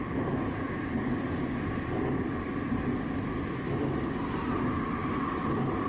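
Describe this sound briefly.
Sendai Subway Tozai Line 2000 series linear-motor train running through a tunnel, heard from inside the leading car: a steady rumble of wheels on rail with a constant whine held at one pitch.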